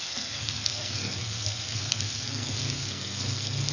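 Potato-and-onion samosa filling sizzling in hot oil in a nonstick frying pan as a spatula stirs it, with a few light clicks of the spatula on the pan. A low steady hum runs underneath from about half a second in.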